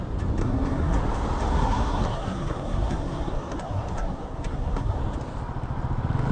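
Wind rushing over a helmet camera's microphone, mixed with engine and road noise from a Bajaj Pulsar NS200 motorcycle being ridden at speed.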